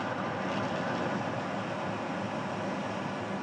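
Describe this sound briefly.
The Mirage volcano's fire-and-water eruption.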